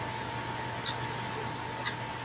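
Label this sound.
clock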